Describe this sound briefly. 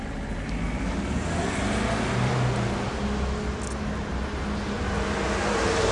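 Road traffic going by in the street.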